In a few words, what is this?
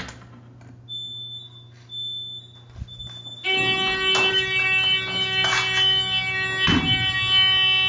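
alarm buzzer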